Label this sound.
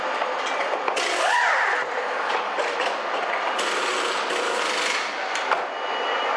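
wheel gun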